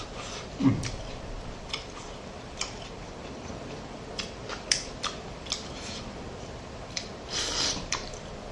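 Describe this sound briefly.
Close-miked mukbang eating sounds: chewing and lip smacking with many small wet mouth clicks, and fingers being sucked clean.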